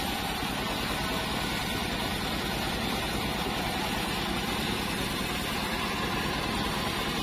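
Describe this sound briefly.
Engine of a homemade portable bandsaw mill running steadily while its band blade saws lengthwise through an acacia log, wood the operators find too hard and heavy to saw easily.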